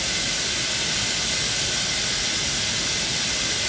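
Steady, even hiss of background noise, with no distinct sound standing out above it.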